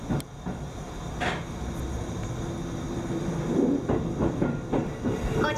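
Limited express electric train (373 series) pulling away from a station, heard from inside the train: a steady running rumble with sharp wheel clacks, once or twice early and in a quick cluster about four seconds in, as it crosses the points.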